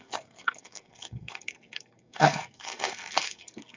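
Clear plastic cellophane bag crinkling in short, scattered crackles as hands work it open, with a louder crackle about two and a half seconds in as it catches on a staple.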